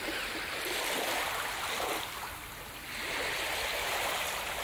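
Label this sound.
ocean waves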